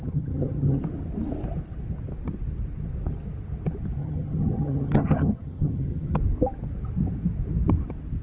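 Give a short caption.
Water noise picked up by a camera held underwater.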